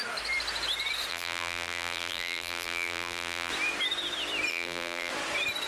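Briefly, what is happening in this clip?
White-rumped shama (murai batu) singing: a continuous run of varied chirps, trills and short whistled glides, over a steady hiss of background noise.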